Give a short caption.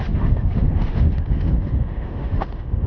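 Wind buffeting a helmet-mounted camera's microphone over the rumble of a downhill mountain bike's tyres on rocky dirt trail, with frequent sharp clatters as the bike hits rocks and roots.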